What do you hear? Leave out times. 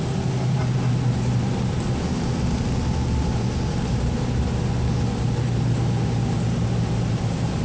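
Cabin noise inside a 2012 Gillig Low Floor city bus under way: a steady engine drone mixed with road noise.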